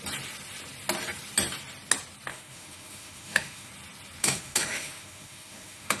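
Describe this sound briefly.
Spoon stirring diced tomatoes and chillies in a frying pan, knocking and scraping against the pan about a dozen times at an uneven pace, over a soft steady sizzle from the frying food.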